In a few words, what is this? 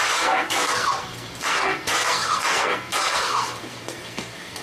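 car engine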